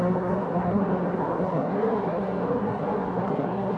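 Dash 8 Q400 turboprop airliner's engines and propellers running steadily as it rolls along the runway after landing: an even drone over a broad rushing noise.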